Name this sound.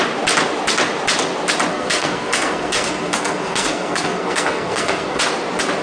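skipping rope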